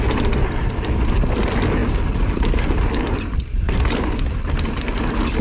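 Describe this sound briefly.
Mountain bike running down a rough dirt trail: a steady low rumble of tyres over the ground with constant rattling clicks and knocks from the bike.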